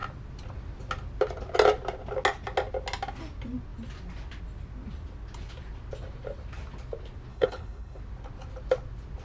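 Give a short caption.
Screwdriver clicking and scraping inside a Mossberg 500 shotgun stock as the stock bolt is unscrewed: scattered light clicks.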